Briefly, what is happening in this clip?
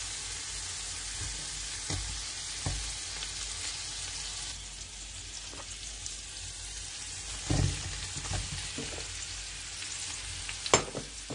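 Food sizzling with a steady hiss while a spatula stirs, scraping and knocking against the pot and pan now and then.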